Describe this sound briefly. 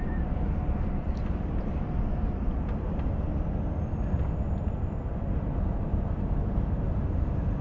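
Cab interior of a Volvo FH truck cruising at about 80 km/h: a steady low engine drone and road rumble.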